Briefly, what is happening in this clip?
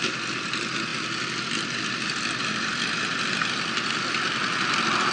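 Motorcycle engine running at low revs as the bike slows to a crawl, heard from an onboard camera, with a steady hiss over the engine.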